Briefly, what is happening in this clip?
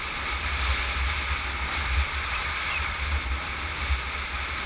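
Wind rushing over a helmet-mounted camera's microphone while riding downhill at speed, a steady buffeting rumble with gusty low thumps and an even hiss.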